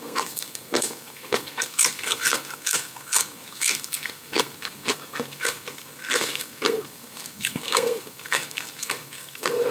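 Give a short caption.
A person chewing crunchy food close to the microphone.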